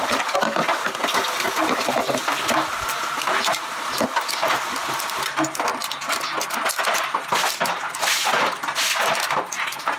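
Hard-boiled egg shell cracking and being peeled off by hand: a dense run of small irregular clicks and crackles.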